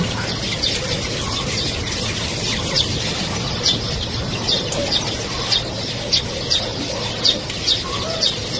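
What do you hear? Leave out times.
Many small birds chirping, a dense chatter of short high chirps running without a break.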